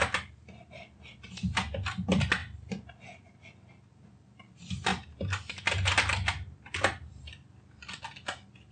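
Typing on a computer keyboard: about four short bursts of quick keystrokes, with quiet pauses of a second or two between them.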